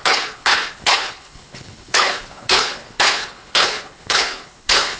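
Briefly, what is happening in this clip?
Hand hammer beating on a wooden block laid over a fluted sheet-metal sconce blank, flattening the metal that has pulled out of flat.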